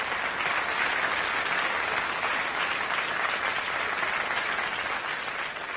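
A crowd applauding: dense, steady clapping that dies down a little near the end.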